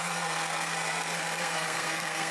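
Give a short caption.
Dynamite .15 nitro marine engine of a 1:12 RC hydroplane running.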